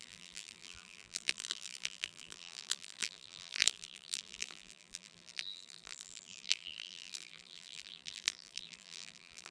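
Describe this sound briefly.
Small wood campfire crackling, with frequent sharp pops and snaps.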